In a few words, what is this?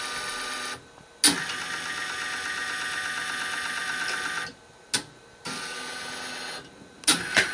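stepper motor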